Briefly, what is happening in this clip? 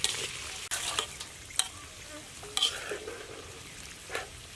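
Oil sizzling in a wok as bats deep-fry with lemongrass and leaves, slowly growing quieter.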